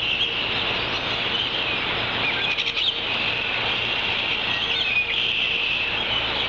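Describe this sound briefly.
Continuous dense chorus of bird chirps and calls, many overlapping short notes and slides at an even level.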